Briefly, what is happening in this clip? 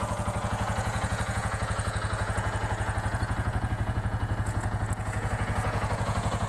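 Yamaha New Jupiter MX's 135 cc single-cylinder four-stroke engine idling steadily. It runs on old Enduro Racing oil and sounds slightly rough, like a tractor.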